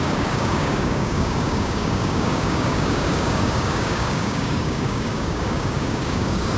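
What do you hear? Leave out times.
Heavy ocean surf breaking and washing up the sand in a big swell.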